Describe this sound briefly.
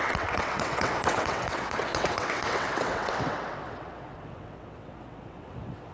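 Brief applause from a small seated audience.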